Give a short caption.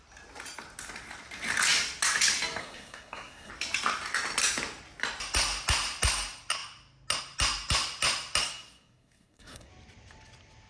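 Rusty motorcycle parts being handled and taken apart: bursts of metal clatter, clicks and scraping that come and go, with short quiet gaps between.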